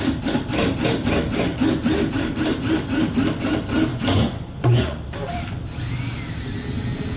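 Power drill turning a long flex bit through a wooden 2x4 stud: the screw tip chews into the wood in a fast, even rhythm of strokes. Two knocks follow about four seconds in, and after them the drill runs steadily with a high whine.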